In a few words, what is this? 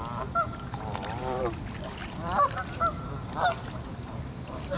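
goose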